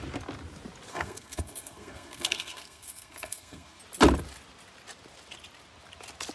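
Clicking and rattling of keys and handling as a person climbs out of a car. A single heavy thump about four seconds in is the car door being shut.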